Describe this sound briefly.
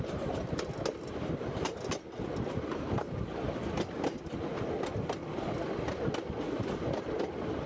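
Kingston Flyer steam-hauled heritage train running along the line, heard from on board: a steady rumble of the carriages with the wheels clattering on the track.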